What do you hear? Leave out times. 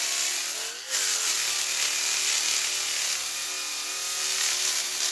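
A handheld power tool spins a 120-grit hook-and-loop sanding disc against jujube wood: a steady motor whine with the abrasive scuffing over the grain.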